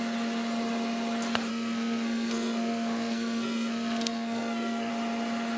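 Steady machine hum at one pitch with overtones, with two light clicks, one about one and a half seconds in and one about four seconds in.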